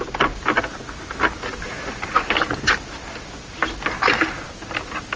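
Scattered light clicks and rustles of wiring cables being fed through the dismantled plastic center console trim and brackets by hand.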